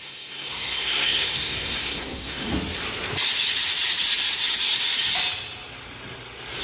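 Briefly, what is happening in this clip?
CNC lathe with an automatic part loader working through its cycle: long hissing blasts.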